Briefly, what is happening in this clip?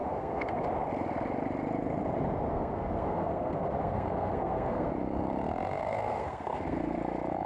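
Enduro motorcycle being ridden off-road, its engine revving up and easing off again and again.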